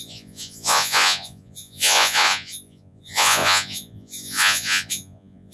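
Kitchen knife chopping blanched, squeezed-out spinach on a bamboo cutting board: five or six separate cuts, about one a second.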